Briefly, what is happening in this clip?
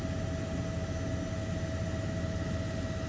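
Helicopter running, heard from inside the cabin: a steady low rotor and engine drone with a constant high turbine whine.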